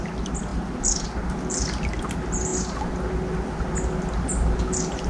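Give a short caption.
River water flowing steadily, with many small birds chirping in short, high calls throughout.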